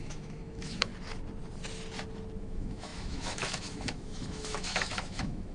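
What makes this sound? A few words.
paper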